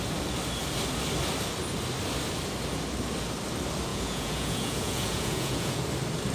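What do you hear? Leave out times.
City traffic heard from inside a car: steady engine and road noise.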